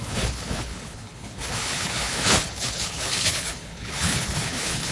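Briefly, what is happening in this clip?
Plastic parts packaging being handled.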